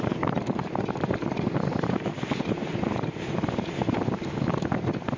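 Wind buffeting the microphone: a steady rumbling rush broken by many short crackles.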